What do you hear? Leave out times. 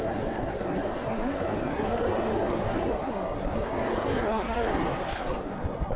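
Shallow ocean surf washing and foaming around the feet, a steady rushing wash.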